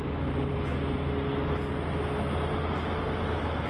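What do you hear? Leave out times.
Diesel engine of a large Tata Hitachi hydraulic excavator running steadily under load as it digs and swings a full bucket: a low, even drone.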